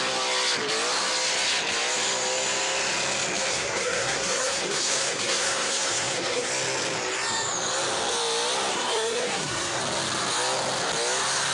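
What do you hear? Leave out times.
Supercharged big-block V8 of a Holden VE Commodore doing a burnout, held high in the revs with the pitch wavering up and down, over the steady scream of rear tyres spinning against the road.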